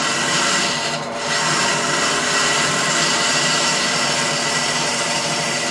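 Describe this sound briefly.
Wood lathe running, with a hand-held turning tool cutting the spinning wooden spindle: a steady motor hum under the hiss of the tool peeling off shavings.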